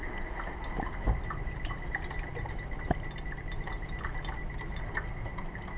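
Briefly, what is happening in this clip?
Drip coffee maker brewing: water gurgling and dripping into the glass carafe, with scattered small drips and a faint steady high tone.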